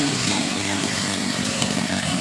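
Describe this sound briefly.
Small engine of a modified riding lawn mower running hard and continuously while pulling a weight sled.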